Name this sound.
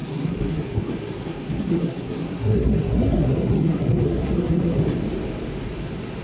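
thunder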